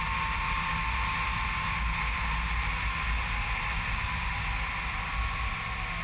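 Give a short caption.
Airflow rushing over a GoPro mounted on a HobbyKing Phoenix 2 m RC glider in flight: a steady low rumble and hiss of wind.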